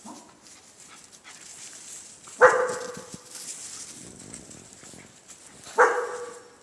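Young cairn terrier barking twice, about three seconds apart.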